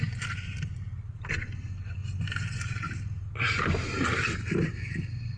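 Steady low hum of a small boat's engine running, with a few sharp knocks and scrapes from the fresh catch of fish being moved about in the boat's hold.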